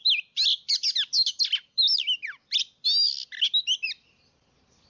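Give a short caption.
Oriental magpie-robin singing in loud bursts of whistled phrases, sweeping notes with quick high trills above them.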